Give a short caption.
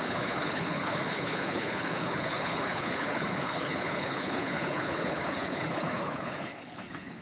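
Freight train of flat wagons rolling past close by, with wheels clacking over rail joints and a steady high wheel squeal.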